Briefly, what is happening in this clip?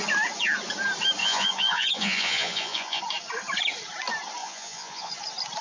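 Birds calling.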